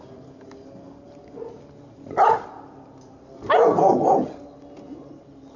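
Greater Swiss Mountain Dog puppies barking: one short bark about two seconds in, then a quick run of barks about a second later.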